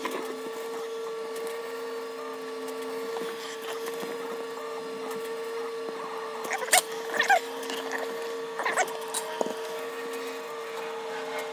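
Hand soldering of fine wires: a faint steady hum at one pitch, with a few light clicks and rustles from the iron, solder and wires being handled about halfway through and again a couple of seconds later.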